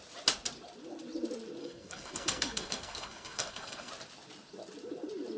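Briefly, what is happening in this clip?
Domestic pigeons cooing almost without pause, several low, wavering coos overlapping: the courtship cooing of a male turning in front of the hens. A few sharp clicks and taps are scattered through it.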